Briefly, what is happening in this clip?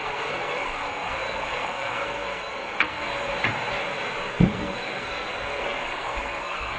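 Vacuum cleaner running steadily as it is pushed across the floor. A few knocks and thumps are heard over it.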